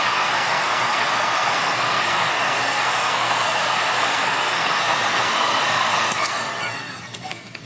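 Electric heat gun blowing steadily with a fan whine, shrinking adhesive-lined heat-shrink tubing over a crimped battery cable lug. About six seconds in it is switched off and the whine falls away as the fan spins down.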